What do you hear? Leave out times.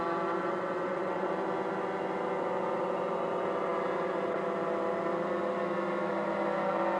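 Ideafly MARS 350 quadcopter's motors and propellers buzzing as it flies circles on its own in circle mode.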